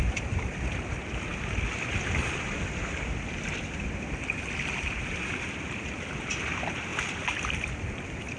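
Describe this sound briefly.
Wind buffeting the microphone in uneven gusts over a steady rush of open-air noise, with a few faint clicks.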